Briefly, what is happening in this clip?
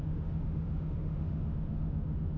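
Steady low rumble of a car driving, heard from inside the cabin: engine and tyre noise on a wet, slushy road.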